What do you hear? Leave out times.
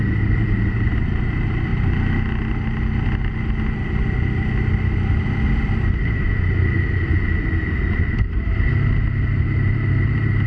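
Motorcycle engine running under way, with a steady high whine and a constant rush of wind.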